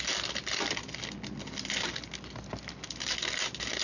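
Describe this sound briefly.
Plastic wrappers of 2023 Optic football trading-card packs being torn open and crinkled by hand: a run of sharp rips and crackles with short lulls between.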